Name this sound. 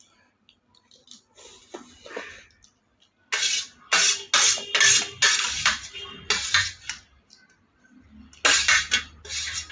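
spoon on plate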